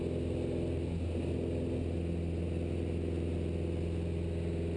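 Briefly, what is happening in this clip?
Piston engine and propeller of a single-engine high-wing light aircraft droning steadily in flight, heard from inside the cockpit.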